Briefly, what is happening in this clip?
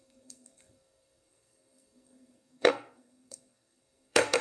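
A metal spoon clicking and scraping against a plastic butter tub and mixing bowl while butter is scooped out.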